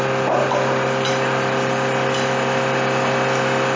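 Steady machine hum with a few fixed low tones under a hiss, with a brief higher sound about half a second in.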